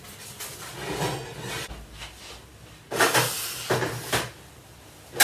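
Oven door opened and shut and a ceramic baking dish lifted out and set down on the kitchen counter: a few clunks and scrapes, the sharpest near the end.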